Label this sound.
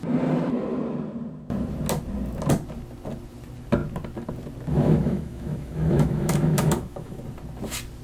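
magnetic balls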